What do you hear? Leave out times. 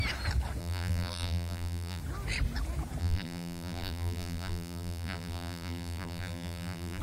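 A flock of gulls calling now and then.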